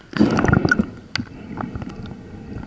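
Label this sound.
underwater water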